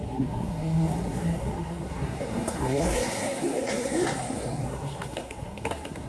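A car running close by as a sedan drives past at low speed, over a steady low engine hum. A few sharp clicks come near the end.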